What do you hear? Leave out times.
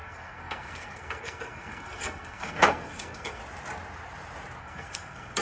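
Utensils knocking and scraping against a grill's cooking grate as a whole smoked turkey is rotated.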